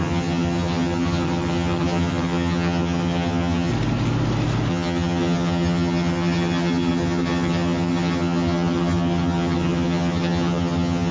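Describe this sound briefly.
Husqvarna Rider front-deck riding mower's engine running steadily under load while the deck cuts through tall rough grass and weeds.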